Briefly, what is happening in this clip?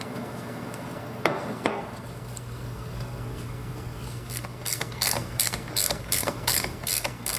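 Ratchet wrench clicking as it is swung back and forth on the bolt of a homemade puller, drawing the oil pump out of a Laycock D-type overdrive.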